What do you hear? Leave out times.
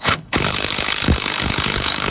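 A few clicks and knocks.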